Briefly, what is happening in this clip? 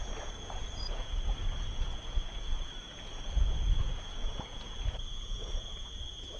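Insects trilling in a steady high-pitched drone on two pitches at once, with a low rumble of wind on the microphone that swells and fades.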